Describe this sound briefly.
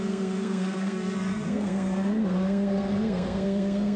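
A line of 125cc two-stroke motocross bikes.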